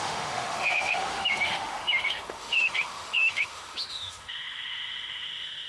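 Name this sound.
frogs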